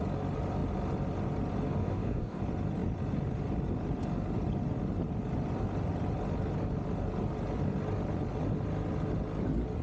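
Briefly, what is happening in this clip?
BMW R1250GS boxer-twin motorcycle engine running steadily while riding a dirt track, with wind and road noise on the microphone.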